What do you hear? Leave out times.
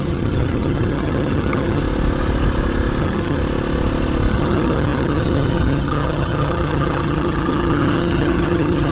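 KTM 350 EXC-F dirt bike's single-cylinder four-stroke engine running steadily at trail pace, its pitch rising and falling gently with the throttle, over a constant low wind rumble.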